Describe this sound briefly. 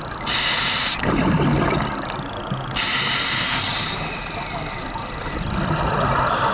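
Scuba regulator breathing, heard underwater through a GoPro dive housing.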